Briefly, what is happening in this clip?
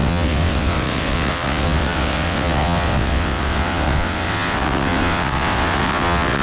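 Ocean surf breaking and washing up the sand in a steady rush, with wind buffeting the microphone and adding a low rumble.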